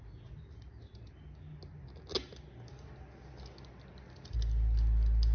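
Small metal clicks as float bowl screws are started by hand into a carburetor, with one sharper click midway. A steady low hum comes in suddenly near the end.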